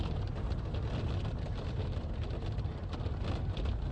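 Cabin noise inside a moving minibus: a steady low engine and road rumble, with the body and windows giving many small rattles.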